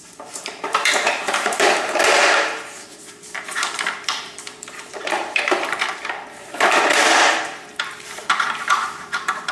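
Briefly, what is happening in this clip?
Hard plastic dog treat puzzle shoved and knocked about on a tile floor by a dog nosing for treats: irregular clattering and rattling, with about half a dozen sharp, loud knocks.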